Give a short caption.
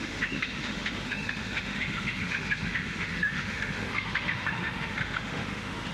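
Beyer-Peacock 10 Class steam tank locomotive working a train of timber coal hoppers: a steady hiss of steam over a low rumble, with many short metallic clicks and squeals from the running gear and wagons.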